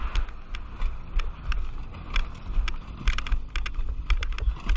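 Heavy wind buffeting the microphone, with a run of sharp, irregular knocks and clatter as a quad bike tumbles and slides down a steep dirt slope.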